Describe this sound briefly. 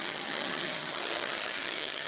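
Tri-ang Blue Pullman model diesel train running steadily along the track, its motor bogie humming and its wheels rattling on the rails.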